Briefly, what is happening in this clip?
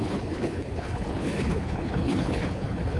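CSX freight train's cars rolling past close by: a steady rumble of steel wheels on the rails, with repeated clickety-clack as the wheels pass.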